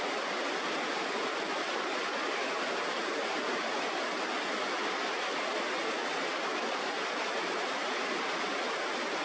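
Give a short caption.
Loud, steady rush of river water pouring over a weir, running at full flow after a typhoon.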